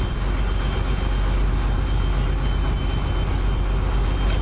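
Strong wind buffeting the microphone: a loud, steady low rumble with no breaks.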